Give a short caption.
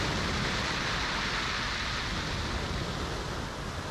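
Black Sea surf breaking and washing in over a pebble beach.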